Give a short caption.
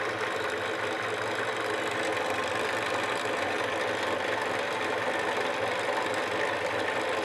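Electric motor of a spindle buffing machine running steadily, its buffing wheel spinning against a carved wooden elephant as it is polished.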